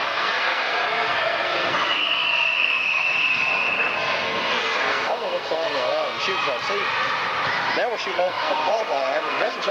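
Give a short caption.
Crowd of spectators talking and calling out in an echoing gym during a youth basketball game, with a basketball bouncing on the hardwood floor.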